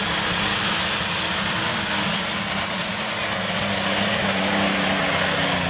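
Light super stock pulling tractor's engine running flat out under load as it drags the weight sled down the track, a loud steady drone that swells slightly as it passes about three and a half seconds in.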